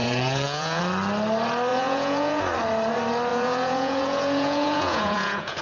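Mercedes-AMG C450's twin-turbo V6 accelerating hard through an ARMYTRIX decat valved exhaust. Its pitch climbs, dips at an upshift about two seconds in, then climbs again until the throttle lifts about four and a half seconds in. A quick run of exhaust crackles and pops follows on the overrun.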